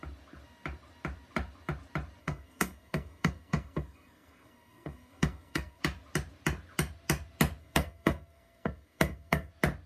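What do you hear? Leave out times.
Mallet tapping on a wooden block to drive the square pins of a 3D-printed plastic puzzle piece into their square holes.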